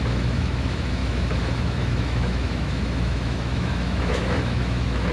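Heavy rain pouring down in a thunderstorm, a steady hiss of rain, over a steady low rumble.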